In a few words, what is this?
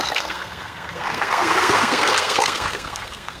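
water lapping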